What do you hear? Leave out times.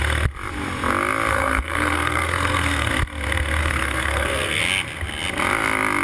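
Motocross racing quad's engine under race throttle, heard from the rider's helmet camera: its pitch climbs and drops again and again, with a few short dips where it comes off the throttle.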